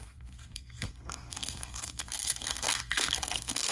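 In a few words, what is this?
card pack wrapper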